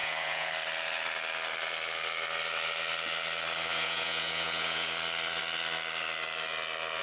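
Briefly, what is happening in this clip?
Paramotor engine and propeller running steadily in flight, its pitch shifting a little as the machine moves overhead.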